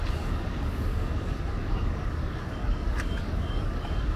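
Outdoor city street ambience: a steady low rumble of traffic. Near the end a faint series of short high beeps repeats about three times a second.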